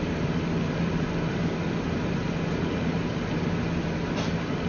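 Steady low hum of background room noise, with one constant low tone and no distinct events.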